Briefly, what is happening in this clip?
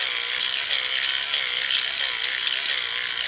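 Battery-powered toy train running on plastic track: its small electric motor and gears whir steadily, with a fine rapid ticking from the wheels and gearing.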